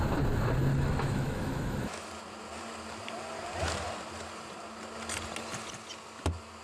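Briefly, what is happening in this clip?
Off-road vehicle's engine running at a low, steady rumble.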